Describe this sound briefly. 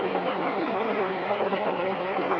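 A small stream flowing steadily over rocks and a low cascade, an even rushing and splashing of water.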